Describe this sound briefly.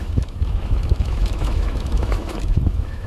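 Mountain bike riding fast down dirt singletrack: wind rumbling on the microphone over tyre noise on dirt, with frequent knocks and rattles from the bike over bumps.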